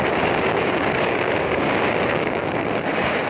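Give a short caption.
Steady rush of wind and tyre noise from a car moving at highway speed, with wind buffeting the phone's microphone in uneven gusts.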